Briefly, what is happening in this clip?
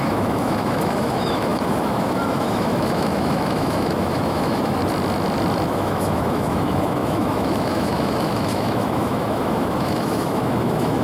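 Steady low outdoor rumble of engines.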